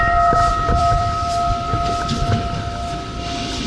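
A temple bell's ring dying away after a single strike, several steady tones fading slowly, with a few faint knocks.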